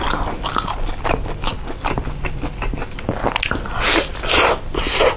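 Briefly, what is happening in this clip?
Close-miked biting and chewing of a pan-fried flatbread filled with greens and shredded carrot, with crisp crunches.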